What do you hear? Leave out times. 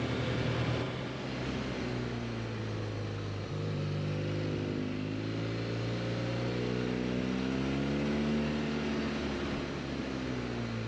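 Motorcycle engine running on the road, its pitch climbing and falling again and again as the rider accelerates and eases off.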